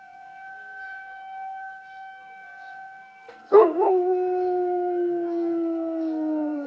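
A distant outdoor warning siren holds a steady tone, the monthly test. About three and a half seconds in, a Bernese mountain dog starts one long, loud howl along with it, sliding slowly down in pitch for about three seconds before it breaks up near the end.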